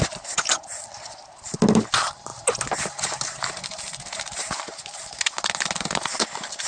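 Bristle brush scraping and dabbing epoxy onto thin mahogany veneer, an irregular scratchy sound, with a brief loud vocal sound about one and a half seconds in.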